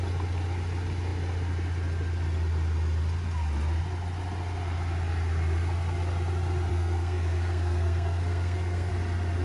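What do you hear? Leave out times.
Heavy diesel engine of earthmoving machinery running steadily at a low, even pitch, with a few brief dips and rises in load.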